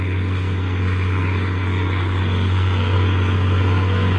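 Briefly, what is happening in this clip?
Fiat 1500 tractor's diesel engine working under steady load, pulling a four-furrow mounted plough through stubble. It makes a constant low drone that grows gradually louder.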